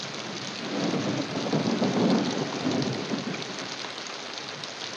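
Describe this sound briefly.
Storm sound: heavy rain with thunder rolling and swelling several times.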